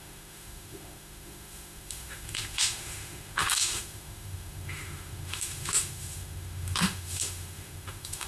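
Slime being pressed and squished by hand against a wire grid: faint scattered pops and clicks, a handful of sharper ones spaced about a second apart.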